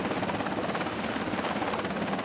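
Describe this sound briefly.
MH-60R Seahawk helicopter's twin turboshaft engines and main rotor running loud and steady as it lifts off a ship's flight deck and hovers overhead.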